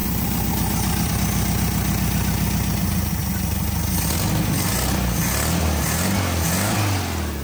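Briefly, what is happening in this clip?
1972 VW Super Beetle's air-cooled flat-four engine idling steadily, running well on a new coil and distributor.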